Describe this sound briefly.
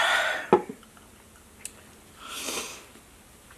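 Close-miked breath sounds.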